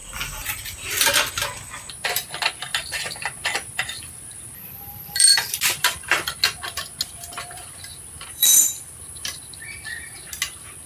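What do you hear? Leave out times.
Metal tools clinking and knocking against the rusted steel head tube and headset of a bicycle frame being dismantled.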